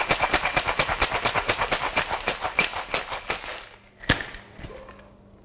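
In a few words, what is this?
cocktail shaker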